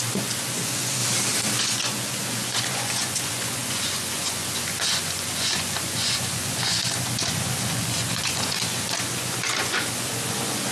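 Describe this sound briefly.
Trading cards handled by hand: soft card clicks and rustles as a stack is flicked and squared.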